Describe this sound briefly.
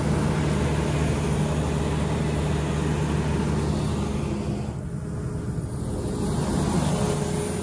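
Perkins diesel engine of an FG Wilson XD250P1 275 kVA silent generator set running at a steady, constant speed, with an even low hum that stays on one pitch and shifts only slightly in loudness.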